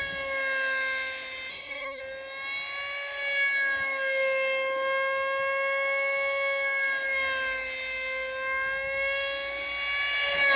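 Electric motor and propeller of a small foam RC park jet (RCPowers HalfPipe) whining steadily in flight, its pitch wavering slowly as the throttle and distance change. About a second before the end it gets loudest and dips in pitch as the plane passes close by.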